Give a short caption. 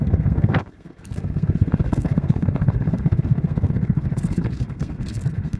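Footsteps through dry grass and brush, with gear and clothing rustling against a chest-mounted camera and a steady low rumble on its microphone.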